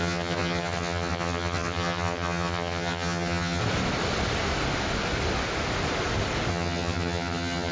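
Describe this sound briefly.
Steady summer thunderstorm rain, an even dense hiss.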